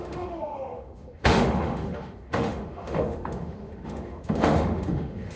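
Three sharp impacts of a pro wrestling bout in the ring: hard strikes between two wrestlers. The first and last are the loudest, with crowd voices between them.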